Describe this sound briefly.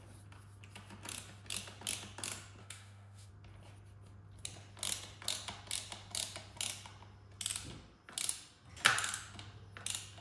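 Hand screwdriver driving Phillips screws into a plastic hose reel frame.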